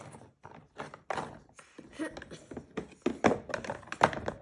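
Irregular taps and clatters of a plastic food container and its lid being handled on a tabletop, two louder knocks near the end.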